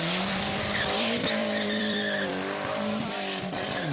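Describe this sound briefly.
Ford Escort RS Cosworth rally car's turbocharged four-cylinder engine running hard as the car slides through a hairpin, tyres screeching on the asphalt.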